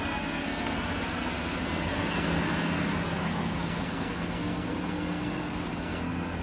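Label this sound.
diesel engine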